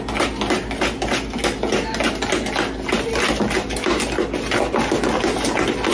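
A metal fork beating cornbread batter in a mixing bowl: a rapid, irregular run of clicks and taps as the fork strikes the bowl.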